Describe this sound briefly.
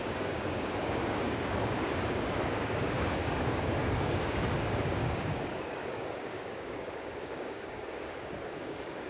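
Ocean surf: waves breaking and washing in a steady hiss of foaming water.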